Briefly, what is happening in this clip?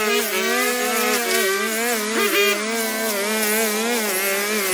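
Petrol brush cutters running steadily as they cut thick overgrown grass, the engine pitch wavering and dipping as the cutting heads take load.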